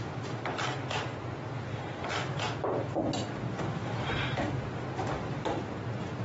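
Irregular knocks and taps of a wooden stick and bare feet on a wooden stage floor, about ten in all, the loudest two around three seconds in and another just before the end, over a faint steady hum.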